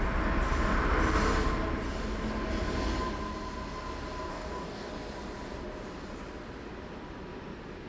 S-Bahn station ambience at midnight, a nightingale sings in the nearby little wood, a freight train rushes through (loud), suburb trains arrive and depart, people talking...
(Sony PCM D50, DPA4060)
Berlin, Germany, May 2019